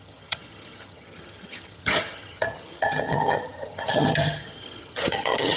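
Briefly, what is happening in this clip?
Scattered metal clinks and handling knocks as a hot roller bearing is lifted out of a pan of heated oil and set onto an air-compressor crankshaft.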